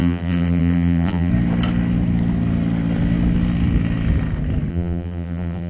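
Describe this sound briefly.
Two-seat powered-paraglider trike's engine and propeller running steadily at high power as the trike moves away, the drone fading gradually into the distance.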